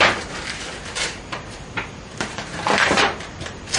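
Paper instruction sheets rustling and crinkling as they are handled and turned over, in several short rustles, the loudest just after the start and a longer one around three seconds in.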